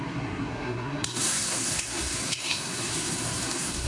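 Chopped onion going into hot mustard oil in a kadai and sizzling, the hiss starting suddenly about a second in and holding steady, with a couple of spoon clinks against the plate and pan.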